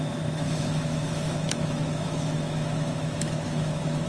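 Steady low mechanical hum, with one sharp click about two seconds in and a fainter click near the end.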